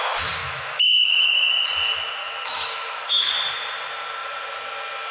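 A referee's whistle blown in one long steady blast about a second in, then a shorter, higher whistle tone about two seconds later.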